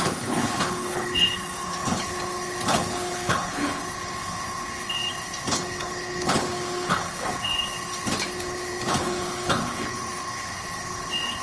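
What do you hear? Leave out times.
Strippit Super 750 SG 44-ton hydraulic fabricator running a CNC program: a steady hydraulic hum, the punch ram cycling with sharp clacks in irregular clusters, and a motor tone coming and going between strokes as the two-axis gauge moves.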